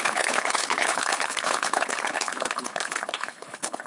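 A group applauding with many hands clapping, a few voices mixed in. The clapping thins out and dies away near the end.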